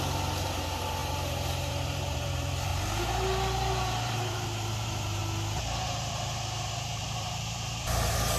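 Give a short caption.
Two sharp clicks.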